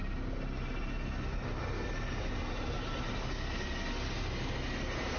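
A steady, dense low rumble that holds at an even level throughout.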